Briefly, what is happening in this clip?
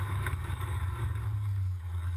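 Stock Polaris RZR XP side-by-side's engine and drivetrain heard from inside the cab while driving.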